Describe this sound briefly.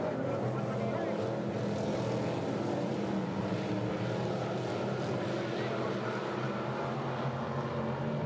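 A pack of dirt modified race cars running hard together, their engines overlapping, the pitch wavering as they power through the turns.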